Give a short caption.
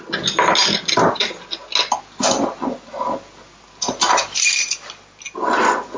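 Wooden and metal kitchen utensils being picked up, shifted and set down on a wooden tabletop: scattered light knocks and clinks in short clusters.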